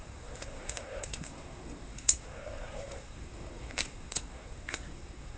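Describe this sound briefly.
Boiled shrimp being pulled apart and peeled by hand.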